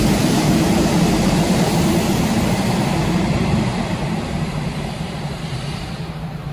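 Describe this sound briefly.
Nishitetsu electric commuter train running past the platform.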